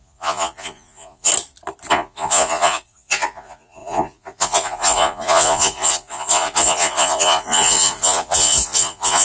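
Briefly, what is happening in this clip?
Wooden dowel sticks clattering against each other and knocking into drilled holes in a wooden box as they are picked up and dropped in one by one.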